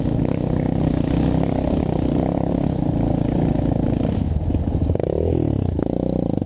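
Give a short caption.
Yamaha Raptor 700R ATV's single-cylinder four-stroke engine running hard on a dirt trail, its revs rising and falling as the rider works the throttle.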